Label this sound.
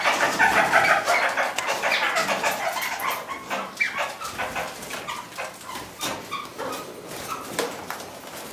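parakeet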